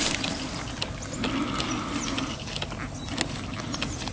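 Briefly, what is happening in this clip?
Sheep grazing at close range: grass being torn and chewed, heard as many short crisp clicks and rips.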